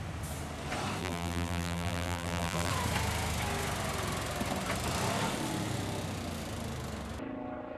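Fire engine driving past close by: heavy diesel engine and tyre noise, loudest about two and a half seconds in. Near the end it gives way to a helicopter overhead, heard as a steady whine of several tones.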